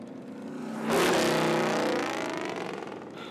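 Pack of motorcycles riding past. The engine sound builds, peaks suddenly about half a second in as the bikes go by close, then falls in pitch and fades away.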